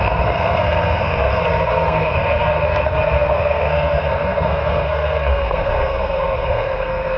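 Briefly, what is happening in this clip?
Honda CBR1000RR Fireblade's inline-four engine running at speed with steady wind and road noise, heard from a camera mounted low at the front wheel.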